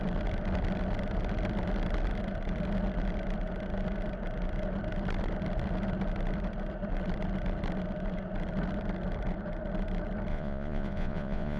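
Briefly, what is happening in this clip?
Wind buffeting the microphone of a camera on a moving bicycle, with a steady low droning hum and rumbling road noise.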